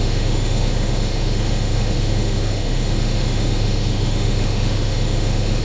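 Truck's diesel engine idling steadily, a low even hum.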